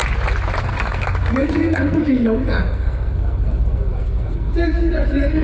Ketagalan Blvd., Taipei City - In the back of the stage
In the back of the stage, Walking through the site in protest, People cheering, Nearby streets are packed with all the people participating in the protest, The number of people participating in protests over Half a million
Binaural recordings, Sony PCM D100 + Soundman OKM II